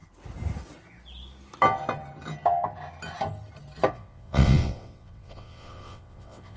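New rear brake disc, a combined disc and handbrake drum, being worked onto the van's hub over the handbrake shoes: metal clinks, scrapes and knocks, some of them ringing briefly.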